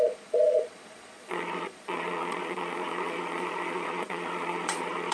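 Yealink T31 IP phone giving two short two-pitch beeps, its auto-answer warning tone as it picks up an incoming call on speakerphone. A steady buzzing tone then follows over the open call line, with one brief break.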